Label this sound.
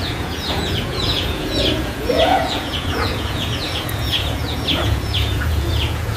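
birds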